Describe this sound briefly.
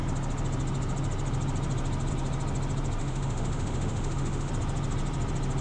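Inside the cabin of a Robinson R44 helicopter in flight: its piston engine and rotors make a steady, loud drone with a strong low hum.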